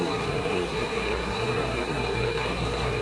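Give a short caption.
Underfloor motor-generator (MG) of a Sotetsu 9000 series electric train, a unit reused from retired 6000 series cars, running steadily: a constant whine over a low hum that does not change.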